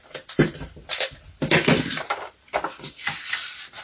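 Paper and cardstock being handled by hand: irregular rustles and light taps as a sheet is pressed down and the folded card base is picked up, with the busiest rustling a little under two seconds in.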